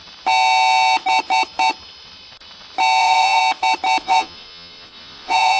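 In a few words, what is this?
computer beep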